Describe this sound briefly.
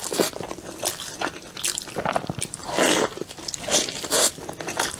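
Close-miked eating sounds: a person chewing and biting a soft steamed dumpling with a minced-meat filling, with irregular wet smacks and clicks of the mouth.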